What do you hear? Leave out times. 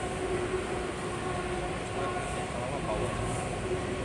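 Mixed youth choir singing long held chords that shift slowly, over a heavy low rumble from the large hall.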